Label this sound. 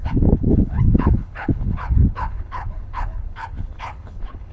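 dog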